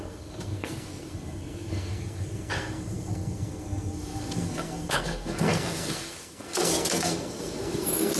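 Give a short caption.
Old HVILAN elevator car travelling in its shaft with a steady low hum and occasional clicks and knocks.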